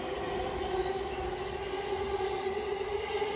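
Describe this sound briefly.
JR Yokosuka Line electric commuter train accelerating away: its traction motors whine in several tones that rise steadily in pitch over the rumble of the wheels on the rails.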